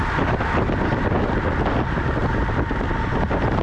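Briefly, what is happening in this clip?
Wind rushing over the microphone of a camera carried on a bicycle ridden at racing speed, along with rolling noise from the bike and a steady high hum.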